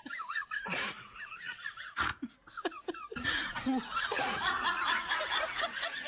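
People laughing, several voices at once, in a mix of broken giggles and noisier stretches.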